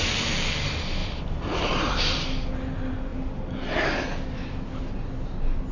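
A person breathing heavily: a long, noisy exhale at the start, then shorter breaths about one and a half and three and a half seconds in.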